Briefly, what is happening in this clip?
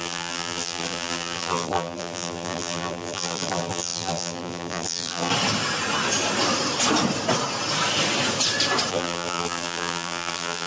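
Running A4 paper ream production machinery.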